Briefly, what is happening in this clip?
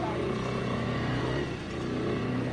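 Small motorcycle engine idling steadily, with faint voices nearby.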